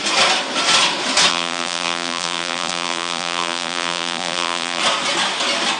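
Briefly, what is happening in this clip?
Many large cowbells worn by running Klaubauf (Krampus) figures, clanging loudly and continuously as the troop runs.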